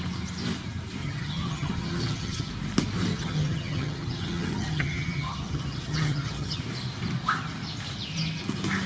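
Birds chirping in short high calls scattered throughout, over a low hum that comes and goes.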